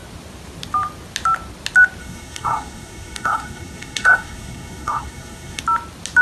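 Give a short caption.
Sagem myC2-3 mobile phone keypad tones. First comes a quick run of short two-note dialling beeps, one for each key pressed.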